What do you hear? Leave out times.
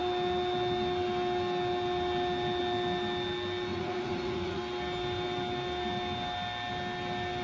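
Bestway air mattress's built-in electric air pump running, blowing air into the queen-size mattress to inflate it: a steady whirring with a constant hum.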